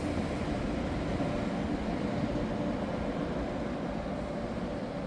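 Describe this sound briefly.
New Jersey Transit commuter train's passenger cars rolling past at the platform: a steady rolling rumble of steel wheels on the rails.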